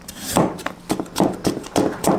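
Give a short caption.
A Chinese cleaver chopping a carrot on a white plastic cutting board, each stroke a sharp knock of blade on board.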